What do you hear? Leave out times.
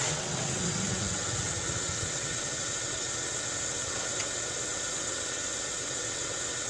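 Industrial flatbed sewing machine stitching fabric over a steady motor hum. It gets louder in stretches.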